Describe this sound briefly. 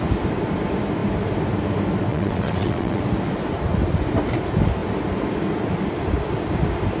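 MST M300LC crawler excavator's diesel engine running steadily under hydraulic load while the bucket digs through broken rock.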